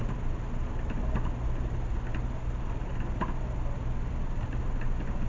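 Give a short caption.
Slow, irregular keyboard typing.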